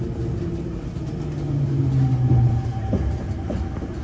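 Electric commuter train running, heard from inside the passenger car. A low hum swells about one and a half seconds in, a thin steady higher tone joins it, and a few light clicks come near the end.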